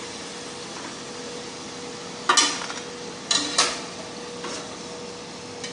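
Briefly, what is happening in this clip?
Steady sizzle of potato fries frying in hot oil in a wok.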